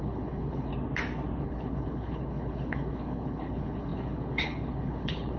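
A fork clicking against a plate four times while eating, sharp short clicks spaced a second or more apart, the loudest about half a second in.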